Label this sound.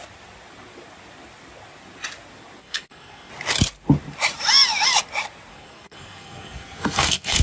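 cordless drill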